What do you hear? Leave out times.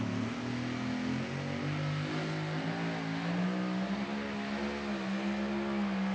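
Two-wheel-drive pulling truck's engine running hard under full throttle while it drags a weight-transfer sled, its pitch wavering up and down.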